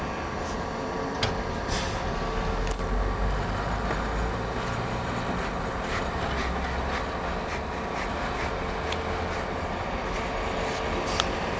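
Streetcar moving slowly on snow-covered rails: a steady low rumble, heaviest in the middle stretch, with a faint steady hum and a few sharp clicks scattered through it.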